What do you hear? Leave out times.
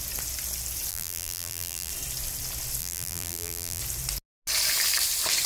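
Pieces of spice-coated kalla fish shallow-frying in hot oil in a kadai, with a steady sizzle.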